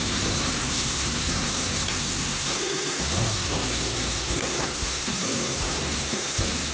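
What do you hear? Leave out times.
Ground meat with onions and tomato sizzling in a frying pan as it is stirred with a silicone spatula.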